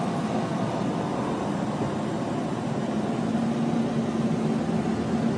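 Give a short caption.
Running noise inside a moving vehicle's cabin: a steady engine and tyre hum.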